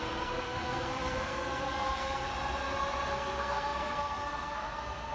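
Electric commuter train's traction motors whining with several steady tones over a low rumble of wheels on rail. The pitch rises slowly as the train gathers speed.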